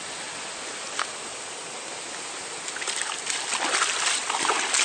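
Steady rush of flowing river water, then from about three seconds in, irregular splashing as a person wades into the shallow river, growing louder.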